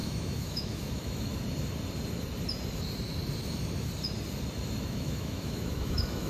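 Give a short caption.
Outdoor background noise.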